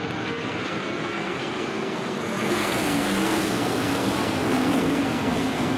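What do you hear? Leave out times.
A pack of 410 sprint cars running together on a dirt oval, their methanol V8 engines blending into one dense, wavering drone.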